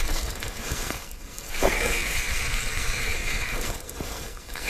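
Spinning reel being cranked: a steady whirring for about two seconds, starting about two seconds in, then stopping. The crank-and-pause fits a stepped jig retrieve.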